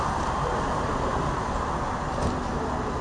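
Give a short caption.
Steady outdoor vehicle and traffic noise from around a parked car.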